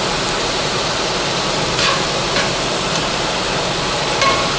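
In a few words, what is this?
frying vegetables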